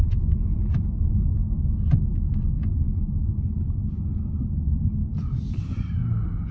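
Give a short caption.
Volkswagen Arteon on the move, heard from inside the cabin: a steady low rumble of road and engine noise that eases off gradually.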